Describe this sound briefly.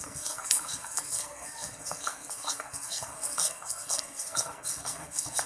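Pork steak in soy-based sauce simmering in a metal wok, the sauce bubbling with a quick, irregular patter of small pops and crackles over a faint hiss.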